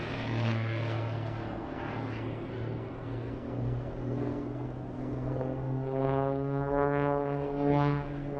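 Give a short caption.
Edge 540 aerobatic plane's six-cylinder Lycoming piston engine and propeller running in flight.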